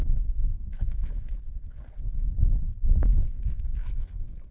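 Wind buffeting the microphone in a loud, uneven low rumble, over the sloshing and splashing of shallow muddy water as a man wades and gropes through it with his hands.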